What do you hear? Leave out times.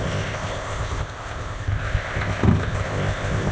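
Yanmar 72-horsepower tractor's diesel engine running steadily as it pulls a disc plough through a flooded paddy.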